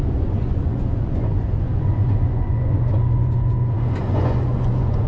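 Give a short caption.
Diesel railcar of a JR Shikoku 2700 series train running: a steady low drone heard from inside the passenger car, with a couple of faint knocks.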